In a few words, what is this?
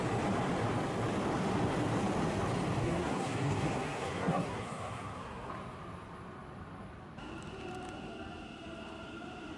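train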